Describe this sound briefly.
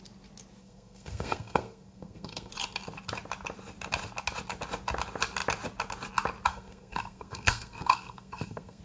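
Precision screwdriver turning small screws in an aluminium instrument case: runs of quick small metal clicks and scrapes from the bit in the screw heads, with handling knocks against the case.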